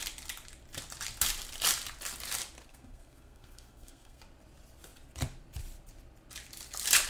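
A trading card pack's plastic wrapper torn open and crinkled by hand, then the cards handled, with a single soft knock late on.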